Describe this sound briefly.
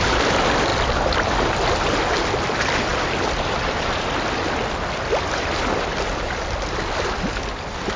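Steady rushing noise like running water, fading out gradually.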